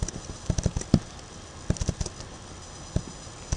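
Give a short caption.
Computer mouse clicking, irregular sharp clicks that come singly, in quick pairs or in short runs, as shapes and colours are picked in a photo-editing program.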